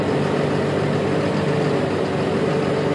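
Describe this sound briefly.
Caterpillar D6N bulldozer's diesel engine being started.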